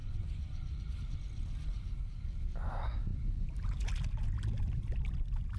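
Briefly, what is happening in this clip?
Wind buffeting the microphone with a heavy low rumble, while a hooked perch is reeled in on a spinning reel.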